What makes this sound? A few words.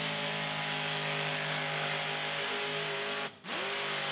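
truck engine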